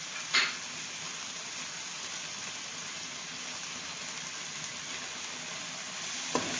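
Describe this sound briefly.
Blended spice paste sizzling steadily in a wok.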